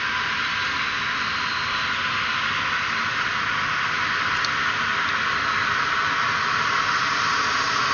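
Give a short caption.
Steady high-pitched jet hiss and whine from a parked Antonov An-124-100 at the stand before pushback.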